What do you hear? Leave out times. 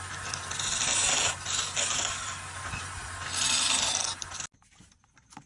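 Wood lathe running with a steady low hum while a turning gouge scrapes and cuts the spinning rim of a wooden vase, the cutting noise swelling and easing in strokes.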